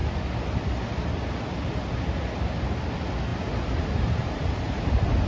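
Steady rushing of the FlowRider surf simulator's pumped sheet of water pouring up and over its padded ramp under a bodyboarder.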